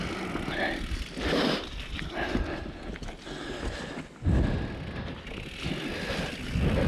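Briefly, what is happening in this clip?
A mountain bike rolling along dirt singletrack: a steady rumble of tyres on the trail with the bike rattling, and several sharp knocks from bumps.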